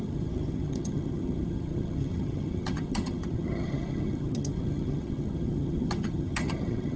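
Computer mouse and keyboard clicks: a handful of sharp single clicks spread unevenly a second or so apart, over a steady low electrical hum.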